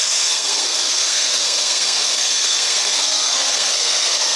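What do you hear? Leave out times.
Hydraulic power unit of a PET bottle baling press running.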